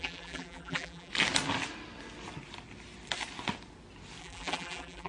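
Plastic shrink-wrap being torn and peeled off a cardboard product box, crinkling in several short bursts, the loudest about one and a half seconds in.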